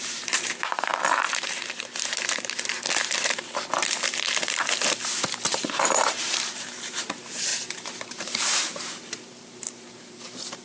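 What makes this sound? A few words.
plastic bag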